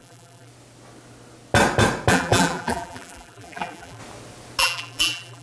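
Four quick knocks as a blender jar of thick peanut sauce is tapped over a small cup to empty it, then two short ringing clinks as the jar is set down on the counter.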